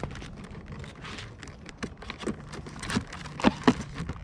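Irregular light knocks, taps and rustles of someone in slide sandals stepping about on a wooden trailer deck, with two sharper knocks close together a little before the end.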